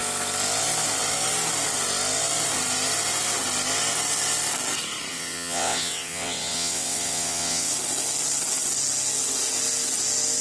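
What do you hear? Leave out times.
Husqvarna 324L string trimmer's small four-stroke Honda engine running under load while its nylon line cuts grass.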